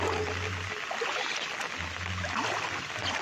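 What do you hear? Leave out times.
Steady rush of flowing floodwater.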